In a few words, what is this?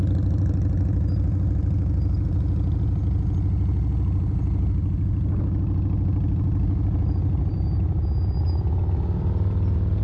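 motorcycle engine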